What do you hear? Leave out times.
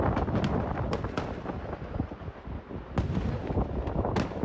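A vedikettu fireworks barrage.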